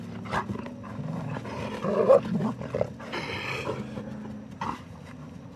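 A Belgian Malinois growling steadily in a low rumble while tugging on a bite toy, with a louder outburst about one and a half seconds in and a few sharp knocks from the tug and scuffle.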